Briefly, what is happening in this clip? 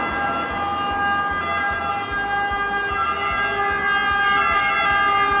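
Ambulance siren wailing over road noise, growing steadily louder as the ambulance approaches.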